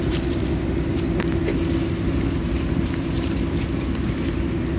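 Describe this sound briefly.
Steady low hum of a running motor.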